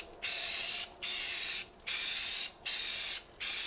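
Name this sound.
spray can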